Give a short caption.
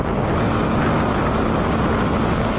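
Heavy wind noise on the microphone from riding a Yamaha motorcycle at speed, with the motorcycle's engine running underneath.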